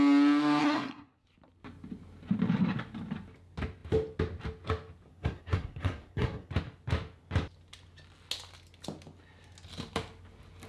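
Handheld electric cutters buzzing steadily as they cut through a thin clear plastic keg liner, stopping abruptly about a second in. Then irregular sharp clicks and knocks of the plastic liner being handled and pressed together.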